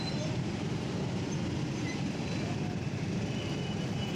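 Steady drone of a motorcycle engine and the surrounding road traffic, heard from the motorcycle while it crawls through the traffic.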